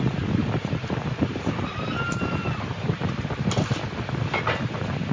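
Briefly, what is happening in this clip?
Steady wind-like rumble and hiss.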